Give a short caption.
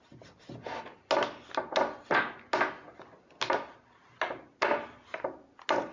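Rolling pin pushed back and forth over dough on a floured wooden cutting board.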